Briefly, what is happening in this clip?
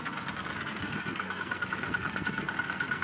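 Kubota two-wheel walking tractors' single-cylinder diesel engines running steadily as they drive across a field together, with a knocking beat and a high whine.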